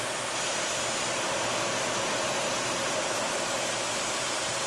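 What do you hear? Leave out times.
Steady rushing noise of a Kfir fighter jet in flight, heard inside the cockpit, with no change in level or pitch.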